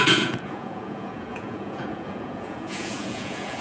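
Steady background noise of a working kitchen, with a brief clatter just after the start.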